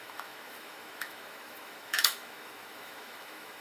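A few small plastic clicks as the pieces of a clear plastic articulated figure stand are handled and fitted, the loudest just after two seconds in, over faint room hiss.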